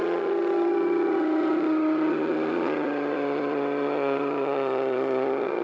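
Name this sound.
warning siren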